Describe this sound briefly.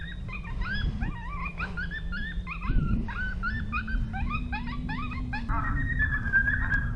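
A chorus of coyotes yipping and yelping.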